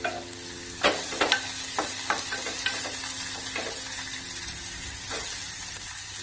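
Chopped onion, green chilli and capsicum sizzling in hot oil in a small nonstick saucepan, sautéing. A wooden spatula stirs them, clacking against the pan several times between about a half and three and a half seconds in.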